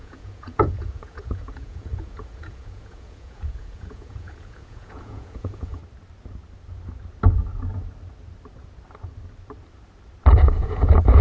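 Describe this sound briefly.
Irregular knocks, bumps and rustles on a plastic sit-on-top kayak as it is handled.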